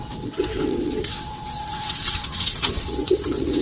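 Domestic pigeons cooing twice in low, throbbing calls, the second running on to the end.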